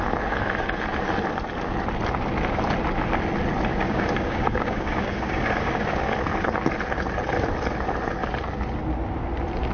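Electric mountain bike tyres crunching over a gravel path at riding speed, with wind buffeting the camera microphone. The crunching grows smoother about eight and a half seconds in, as the bike rolls onto asphalt.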